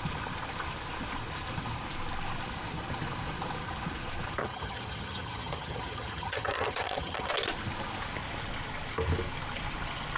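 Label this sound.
clinking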